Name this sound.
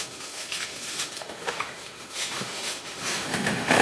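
wrapping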